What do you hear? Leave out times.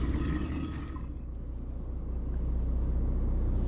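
Fishing boat's engine running with a steady low rumble, heard from on deck.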